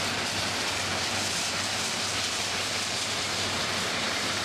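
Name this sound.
ballast conveyor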